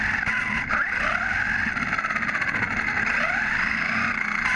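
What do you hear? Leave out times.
HSP XSTR Pro electric RC buggy heard from a camera mounted on the car. Its motor and gear whine rises and falls in repeated sweeps as the car speeds up and slows, over a steady rush of tyres on asphalt.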